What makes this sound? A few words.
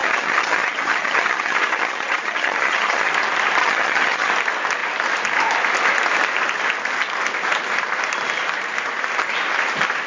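applause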